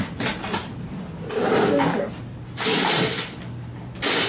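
Two dogs playing on a hardwood floor: scuffling and a few short breathy bursts, the loudest about three seconds in.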